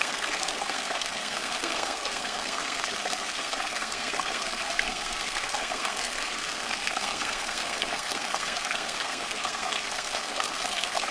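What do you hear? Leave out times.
Steady flowing water like a stream or brook, an unbroken rushing and trickling bed of sound.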